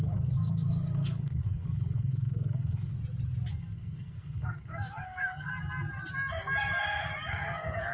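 A rooster crowing, one long multi-part crow starting a little past the middle, over a steady low rumble and a short high note repeating about once a second.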